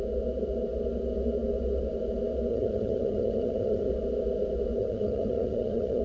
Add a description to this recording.
a pair of contact mics and LOM geophone on a fence of the dam